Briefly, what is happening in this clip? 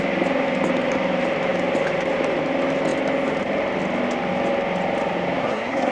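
A steady motor drone with people talking in the background.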